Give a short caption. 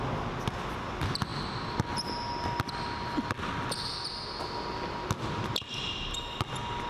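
Basketballs bouncing repeatedly on a hardwood gym floor during dribbling drills, with sneakers squeaking now and then.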